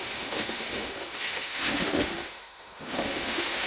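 A plastic tarpaulin rustling and crinkling as it is lifted, shaken out and spread over the floor, in a few swishing swells, the loudest about two seconds in.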